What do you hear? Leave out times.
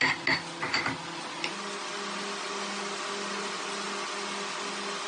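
Hardwood cutting-board strips knocking against each other and the bench, a quick run of about a dozen sharp wooden clacks as they are handled for a glue-up. A steady low hum follows.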